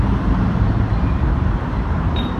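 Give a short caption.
Outdoor ambience: a steady low rumble of distant road traffic.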